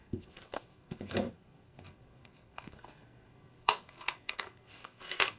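Scattered light taps and clicks from card-making supplies being handled on a craft mat: cardstock set down, with ink pad and tools moved. The clicks come more often and sharper from about three and a half seconds in.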